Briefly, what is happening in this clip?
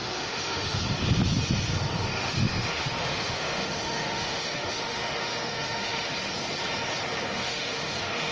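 Jet airliner engines running at an airport, a steady hiss and whine with several high tones held throughout.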